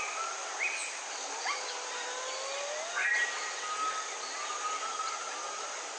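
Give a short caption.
Background birds calling over a steady, high insect buzz.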